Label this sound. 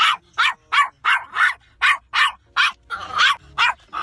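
dog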